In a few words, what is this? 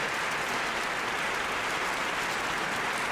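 applause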